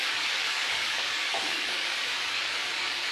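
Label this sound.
frying oil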